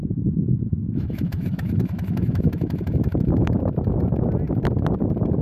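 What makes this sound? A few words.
aircraft engine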